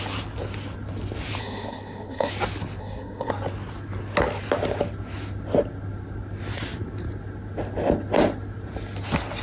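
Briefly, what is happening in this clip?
Hard plastic clicks and knocks as a spray mop's handle tube is pushed into the mop head's swivel joint.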